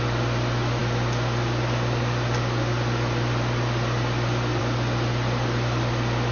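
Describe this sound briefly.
Steady room tone: a low, even hum with a hiss over it, like a fan or electrical hum running.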